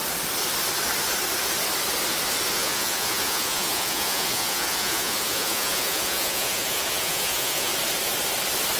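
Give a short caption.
A mountain stream rushing over rocks and small cascades: a steady, even rush of water.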